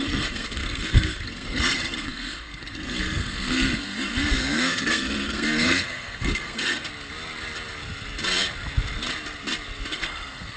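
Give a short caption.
Yamaha YZ250 two-stroke dirt bike engine revving up and falling back again and again as it is ridden hard over a rough dirt track. Sharp knocks and rattles from bumps, and wind rumble on the microphone, run underneath.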